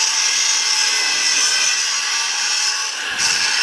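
Handheld angle grinder running against a metal frame, a loud steady high whine as the disc bites into the metal. It eases off briefly about three seconds in, then bites again.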